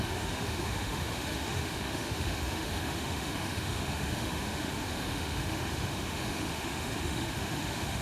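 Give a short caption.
Steady rush of a waterfall, several streams of water falling over a rock ledge into a pool.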